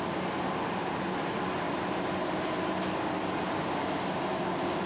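Steady hum inside an electric train car standing at a station, with a few fixed tones over an even noise, from the car's running on-board equipment.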